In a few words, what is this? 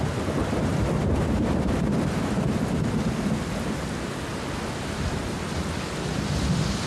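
rain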